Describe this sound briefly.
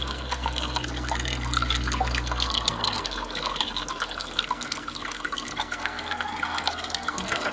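Water trickling and splashing in a small turtle tank, with scattered small knocks and splashes as a hand reaches into the water to catch a turtle; a steady low hum runs underneath.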